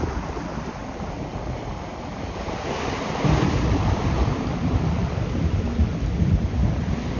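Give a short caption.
Wind buffeting the microphone over rushing water, as when riding a jet ski on the sea; it grows louder.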